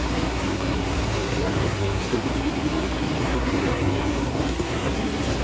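Sleeper-group track-laying machine running: a steady mechanical drone and rumble from its engine and sleeper conveyor.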